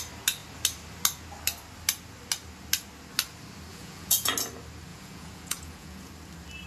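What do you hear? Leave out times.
A quail egg tapped repeatedly against the rim of a stainless steel bowl to crack its shell.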